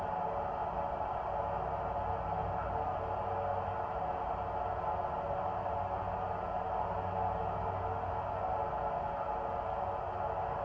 Geophones on metallic parts of the small dam. Drone.